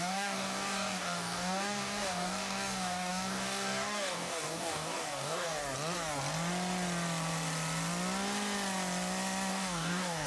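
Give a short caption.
Chainsaw running at high revs through the whole stretch while carving wood, its engine note dipping and recovering several times as the chain bites into the wood under load.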